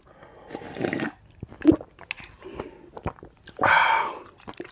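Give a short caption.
A person eating: chewing and crunching food.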